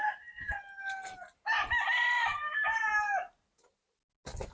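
A rooster crowing: one crow of several drawn-out notes over about three and a half seconds, the last note falling away. A brief knock follows near the end.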